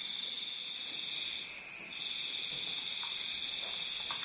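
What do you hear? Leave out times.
Insects trilling steadily.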